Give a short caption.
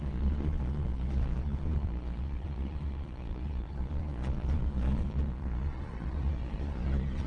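A vehicle driving along an unpaved dirt road: a steady low rumble of engine and road noise.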